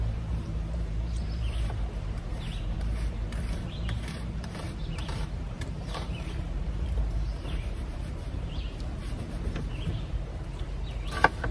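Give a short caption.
Chef's knife chopping an onion on a wooden cutting board.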